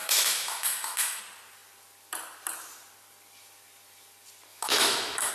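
Table tennis rally: the ball ticking sharply off the bats and the table, about five hits spaced a half second or so apart. About four and a half seconds in, a louder burst of noise with more hits begins.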